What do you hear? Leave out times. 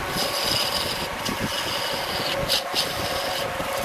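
Wood lathe running with a steady motor hum while a turning tool cuts the spinning wooden blank, a continuous rough scraping that swells and drops away with short breaks as the tool is worked along the piece.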